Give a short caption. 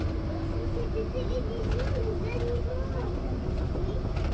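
Rennes metro line B train (Siemens Cityval) running between stations, heard from inside the car: a steady low rumble with a faint whine that rises slowly in pitch, under passengers' voices.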